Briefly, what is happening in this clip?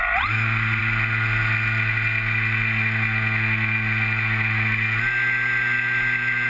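Air rushing past the model glider while it glides with its propeller folded.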